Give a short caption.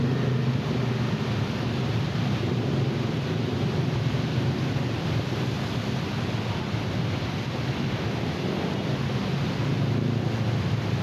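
Dense street traffic on a wet road: a steady stream of small motorbike engines and cars passing, their pitch rising and falling as each goes by, over a constant hiss of tyres on the wet asphalt.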